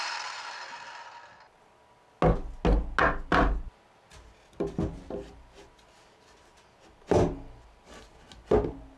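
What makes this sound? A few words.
miter saw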